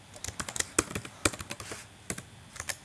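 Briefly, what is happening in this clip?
Typing on a computer keyboard: irregular key clicks coming in quick runs, with short pauses between them.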